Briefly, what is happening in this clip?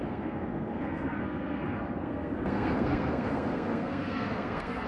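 Canadair CT-114 Tutor jets, each with a single J85 turbojet, roaring steadily as the formation flies past.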